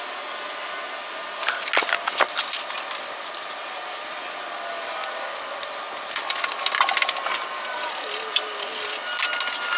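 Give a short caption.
Fast-forwarded workshop handling sounds of a carbon-fibre wet layup: many quick, scattered clicks, taps and knocks as jugs, cups, tools and fabric are picked up and set down, over a steady hiss.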